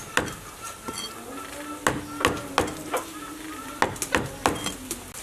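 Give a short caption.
Knife chopping raw chicken ovaries and oviducts on a thick wooden chopping block.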